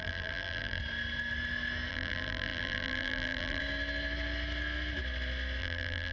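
2013 Radical SR3 RS's 1.5-litre four-cylinder engine at full throttle, heard from the cockpit. Its pitch climbs steadily as it revs toward about 8,000 rpm, drops with a quick upshift about five seconds in, then climbs again.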